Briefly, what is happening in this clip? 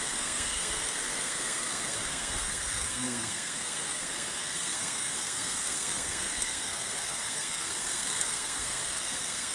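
Steady rush of water from a rocky stream and waterfall, with a few faint clicks.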